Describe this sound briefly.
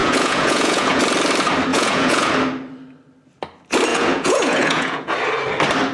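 Impact wrench turning the screw of a C-frame press, pressing a steel bushing shell into a lower control arm: runs of rapid hammering.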